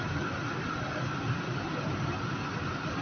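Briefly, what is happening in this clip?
Metro-North commuter train running at speed, heard from inside the car: a steady rumble of wheels on rail with a constant high hum over it.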